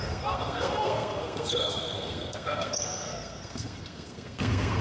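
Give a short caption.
Basketball game on a hardwood court in a large, mostly empty arena: the ball bounces, sneakers squeal in short bursts, and players call out.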